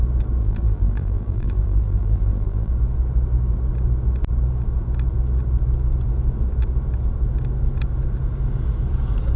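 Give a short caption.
Car driving, heard inside the cabin through a windshield-mounted dashcam: a steady low rumble of engine and tyre noise, with a few scattered faint clicks.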